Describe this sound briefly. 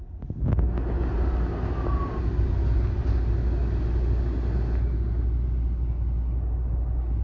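Inside a 2016 Gillig Low Floor hybrid-electric city bus on the move: a steady low rumble of engine, drivetrain and road noise, with a few sharp knocks or rattles.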